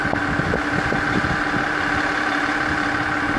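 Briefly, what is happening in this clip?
Diesel railcar's engine running with a steady idling hum.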